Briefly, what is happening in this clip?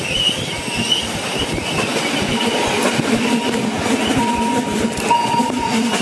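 Bernina Railway train running, heard from inside a carriage: steady rumble and clatter of wheels on the track.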